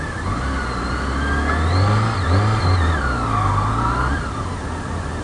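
Honda CBR 600 F4i's inline-four engine pulling away from a standstill. The revs rise, dip about two and a half seconds in as it shifts gear, climb again, then ease off.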